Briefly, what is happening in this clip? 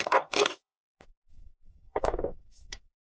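Small magnetic balls clicking sharply as they snap onto one another, often in quick runs of many clicks, with a few longer bursts of clatter as blocks of balls are pressed onto a larger panel.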